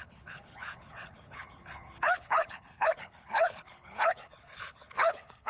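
Young pit bull barking: soft short yips at first, then about seven loud, sharp barks, each dropping in pitch, from about two seconds in.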